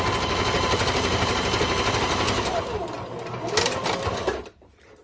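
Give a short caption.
Janome electric sewing machine stitching a seam through cotton fabric at a fast, even rate, its motor pitch rising as it gets going and falling as it slows.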